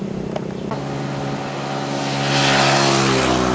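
Motor vehicle engine passing on the road, growing louder to a peak about two and a half seconds in and then dropping in pitch as it goes by, over a steady engine hum.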